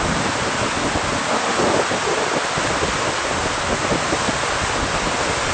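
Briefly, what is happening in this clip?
A stream swollen into a muddy flood by heavy rain, its water rushing steadily.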